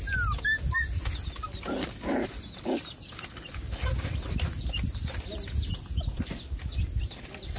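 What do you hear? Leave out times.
Chickens in the background.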